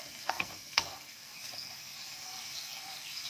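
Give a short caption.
Chopped aromatics and chillies sizzling in oil in a wok after a splash of water.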